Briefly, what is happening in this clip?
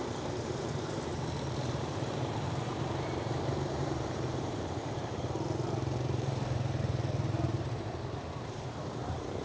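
Road traffic.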